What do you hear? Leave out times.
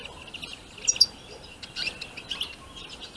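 Small finches at trap cages giving short chirping calls, scattered singly and in quick clusters.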